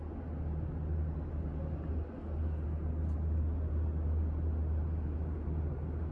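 Roosevelt Island Tramway cabin in motion, heard from inside: a steady low hum and rumble of the ride along its cables.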